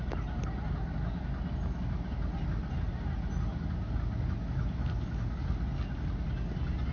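Diesel locomotive engine running with a steady low rumble as the locomotive moves slowly along the line.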